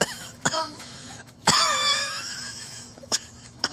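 A person coughing and clearing the throat after a shot of aniseed-flavoured arak spirit. A loud cough comes about one and a half seconds in and trails off over a second or so, with a few shorter coughs before and after it.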